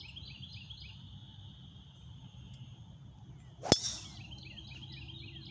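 Driver head striking a golf ball off the tee: one sharp, ringing crack about three and a half seconds in, a well-struck tee shot. Around it a bird repeats short chirping notes over a steady high buzz.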